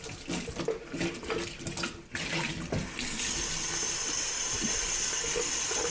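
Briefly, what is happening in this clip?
Kitchen tap running into a plastic popcorn bucket in the sink as it is rinsed out with soapy water.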